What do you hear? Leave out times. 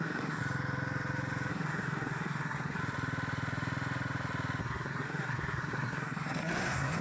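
Motor scooter's small engine running steadily.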